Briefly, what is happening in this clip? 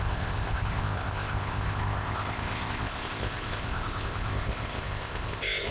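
Vintage farm tractor engines running steadily as the tractors pull away and drive past one after another.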